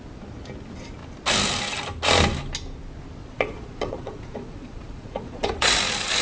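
Power ratchet running in short bursts, twice: once about one and a half seconds in and again for about a second near the end. It is driving in the bolts that hold a new drum-brake wheel cylinder to the backing plate.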